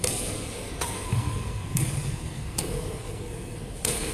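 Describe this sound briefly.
Badminton rackets hitting a shuttlecock back and forth in a rally.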